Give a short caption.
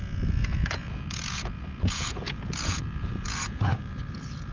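Sea-fishing reel's ratchet clicking in about six short bursts as a fish pulls on the line, with a couple of dull knocks.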